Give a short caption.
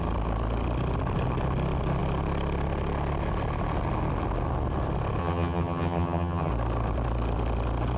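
Racing kart engine running hard on track, its pitch stepping up and down as the driver accelerates and lifts through the corners.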